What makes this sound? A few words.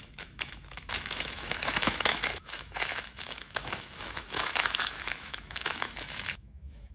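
plastic wrap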